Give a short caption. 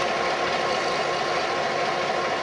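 Diesel-electric locomotive T395, a Victorian T class with an EMD two-stroke diesel, idling steadily while standing still.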